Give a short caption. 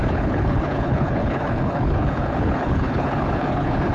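Zündapp KS 750 sidecar motorcycle's flat-twin engine running steadily at full throttle at road speed under a full load, with heavy wind noise on the microphone.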